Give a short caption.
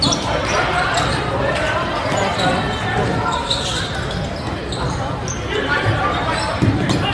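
Basketball bouncing on a hardwood gym floor during a game, with sharp impacts, over a bed of spectator voices.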